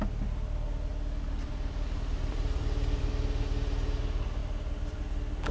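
Jeep Cherokee's 3.2L V6 idling with a steady low hum. Near the end comes a sharp click as the rear door handle is pulled and the latch releases.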